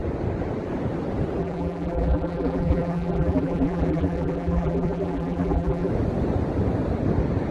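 Ocean surf breaking and washing onto a sandy beach, a steady low rush of waves, with wind rumbling on the microphone.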